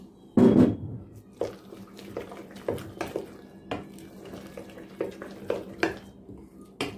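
Water poured from a glass jug into a glass bowl of ground spices, with a loud knock about half a second in. Then a metal spoon stirs the thick, wet spice paste, scraping and clicking against the glass bowl about twice a second.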